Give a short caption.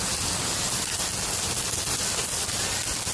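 Meat sizzling on a wire grill over hot charcoal: a steady hiss with scattered crackles and pops.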